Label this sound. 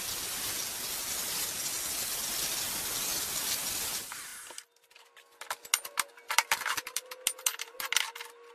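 power tool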